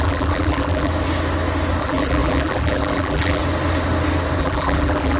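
Steady low mechanical hum, a constant drone that does not change.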